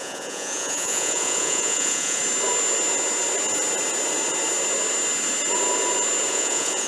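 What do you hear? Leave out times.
Tineco PURE ONE S11 cordless handheld vacuum motor running with the pre-filter cleaning tool on its nozzle, drawing dust out of the filter as it is turned in the tool.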